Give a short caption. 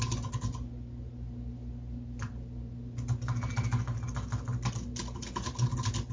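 Typing on a computer keyboard.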